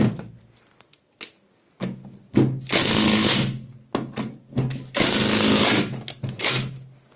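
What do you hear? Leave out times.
Catpower 4226 cordless impact driver hammering a long screw into a pine block.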